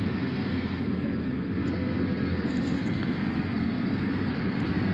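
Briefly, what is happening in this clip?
Sumitomo SH300 excavator's diesel engine running steadily under load as it digs and swings its bucket, with a few short clicks in the latter half.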